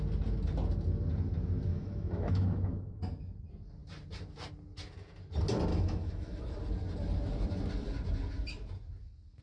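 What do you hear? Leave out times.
Elszyk elevator with Zremb doors: the car runs with a steady low hum.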